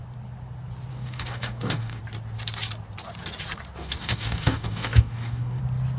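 Dogs play-fighting: a low, continuous play growl that breaks off briefly mid-way and then resumes, with claws scrabbling and clicking on wooden deck boards and one sharp thud about five seconds in.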